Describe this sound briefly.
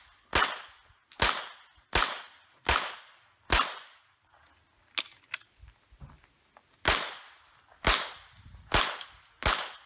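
Twelve 9mm pistol shots from a Glock 17 Gen 4.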